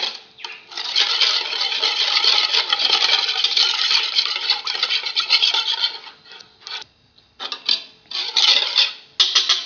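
Wire whisk beating egg, oil and milk in a ceramic bowl, its wires scraping and clattering against the bowl in a fast continuous run, then in a few short bursts near the end.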